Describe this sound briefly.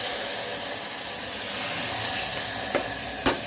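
Mutton sizzling steadily as it hits hot oil and fried onions in an aluminium pressure cooker.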